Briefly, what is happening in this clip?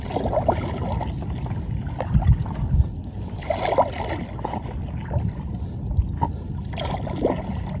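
Stand-up paddleboard paddle strokes.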